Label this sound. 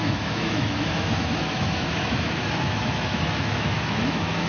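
monster truck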